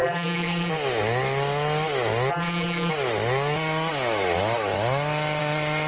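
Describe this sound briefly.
Two-stroke chainsaw running at high revs while sawing through timber.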